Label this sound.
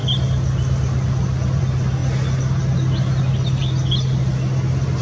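bird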